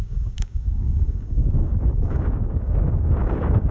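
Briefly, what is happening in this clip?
Wind buffeting the microphone, a steady low rumble.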